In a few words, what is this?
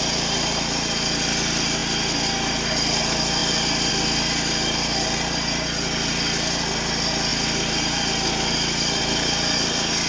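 tractor engine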